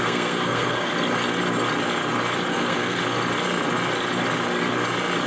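Vacuum investing table running with a steady mechanical hum and buzz, drawing the air out of liquid plaster investment in a flask under a bell jar.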